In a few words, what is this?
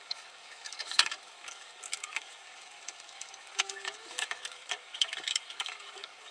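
screwdriver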